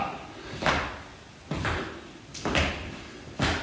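Feet landing on the floor with each side-to-side speed-skater hop: five thumps, a little under a second apart.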